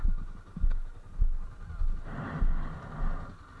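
Low thumps of footsteps jolting a body-worn camera, about one every half-second at a walking pace, with a stretch of hissing noise for about a second in the second half.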